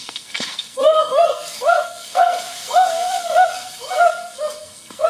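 Sharp cracks from a campfire as it throws out sparks, then a run of about ten short calls, each rising and falling in pitch, roughly two a second.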